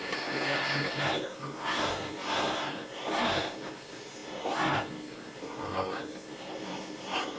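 A distressed man breathing heavily and sniffling into his hands, a breathy rush about once a second at uneven intervals, over a steady low room hum.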